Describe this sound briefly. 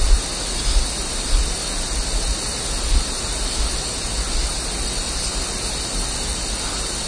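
Steady hiss and low, pulsing wind rumble on a body-worn action camera's microphone during walking, with irregular soft thumps.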